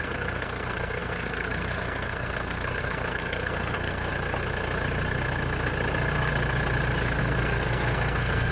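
Van engine running at a steady idle, getting a little louder from about six seconds in.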